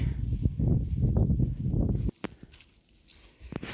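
Wind rumbling on the phone's microphone, which cuts off suddenly about halfway through, followed by a few light knocks.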